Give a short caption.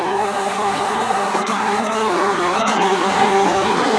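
Renfe Class 120 electric multiple unit pulling in alongside the platform: a steady mechanical whine with a few faint clicks from the wheels, growing louder as the train comes past.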